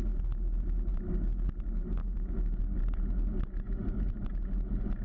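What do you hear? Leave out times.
Car driving at a steady speed: a steady engine hum over road noise and a strong low rumble.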